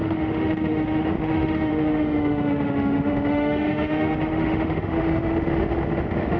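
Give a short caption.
Suzuki GSX-R750 inline-four engine heard from onboard at track speed, its note rising and falling with the throttle over steady wind rush.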